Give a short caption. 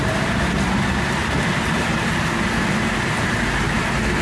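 Double-deck Oscar H-set electric train pulling out of the station in heavy rain, over a steady hiss of rain.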